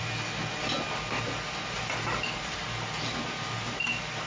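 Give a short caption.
Scattered light clicks and knocks of plates, dishes and food being handled at a meal, over a steady low hum.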